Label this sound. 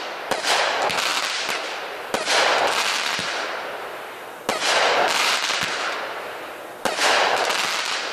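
fireworks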